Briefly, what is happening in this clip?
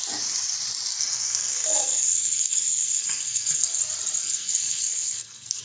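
Square pieces of folded dough sizzling steadily in shallow oil on a flat griddle, with a few sharp knocks along the way.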